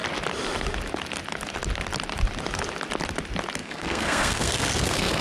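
Rain falling steadily, with drops striking close to the microphone as many scattered sharp ticks; a louder hiss swells about four seconds in.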